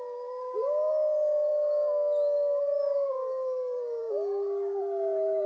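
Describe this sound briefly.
A chorus of several canines howling together: long, overlapping howls that hold their pitch and slowly glide up and down.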